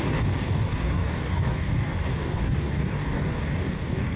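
A heavy engine running with a steady, loud low rumble.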